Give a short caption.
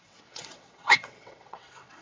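A hardcover book being handled and turned around.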